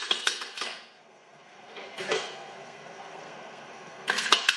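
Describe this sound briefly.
MIG welder arcing.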